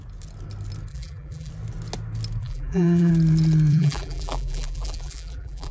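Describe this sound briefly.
Tangled costume jewellery, metal chains, pendants and beads, clinking and ticking as fingers pick at a knot.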